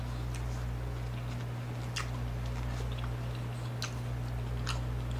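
Chewing a large mouthful of sushi roll: a few faint, soft mouth clicks over a steady low hum.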